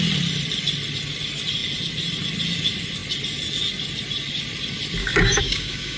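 Motorcycle engine running at low revs under road and wind noise, with a short rise in engine pitch at the start; a single knock about five seconds in.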